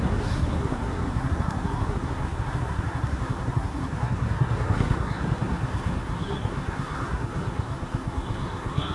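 A motorcycle engine running at low speed, heard from the rider's seat, with road noise. As the bike slows, its exhaust settles into an even pulsing beat in the last few seconds.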